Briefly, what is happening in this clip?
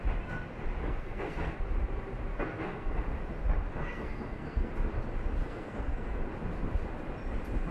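Keio 7000 series field-chopper electric train running, heard from inside the car: a steady rumble of wheels on rail, with repeated clicks and knocks over rail joints.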